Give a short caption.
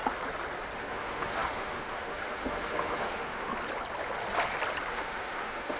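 Rocky stream running over stones: a steady rushing and gurgling of water, with a few brief knocks.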